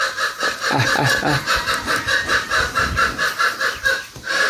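A person's quick three-beat snicker about a second in, over a steady, fast chirping in the background that pulses about six times a second.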